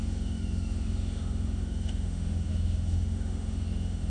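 Steady low rumble with a constant hum, and nothing sudden standing out.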